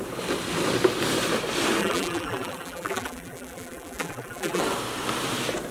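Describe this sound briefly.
A clear plastic blister tray being handled and turned over, crinkling and crackling in uneven swells, with a few sharp clicks and knocks as the plastic flexes and taps the table.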